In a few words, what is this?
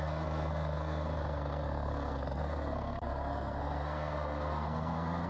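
kart engine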